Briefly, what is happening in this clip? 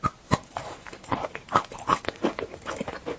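Biting and chewing a block of white chalk, picked up close by a clip-on microphone: many sharp, dry crunches at an irregular pace, with crumbly grinding between bites.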